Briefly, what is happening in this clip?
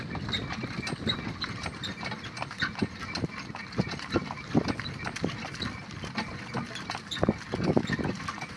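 A pony in hoof boots pulling a two-wheeled gig on a dirt track: a steady run of hoofbeats mixed with the knocks and rattles of the cart and harness.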